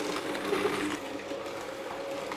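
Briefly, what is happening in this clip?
Optimum 600 cold-press slow juicer's auger crushing whole produce pressed down its wide chute with the tamper.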